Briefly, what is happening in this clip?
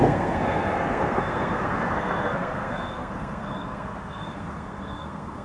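A vehicle passes on the street.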